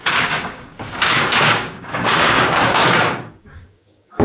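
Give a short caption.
Long wooden battens knocking and clattering against one another and a wooden plank floor as they are carried and set down: a few separate knocks.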